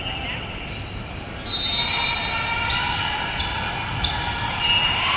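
Volleyball play in a gym: three sharp ball contacts a little over half a second apart, among high squeaks and crowd voices that grow louder near the end.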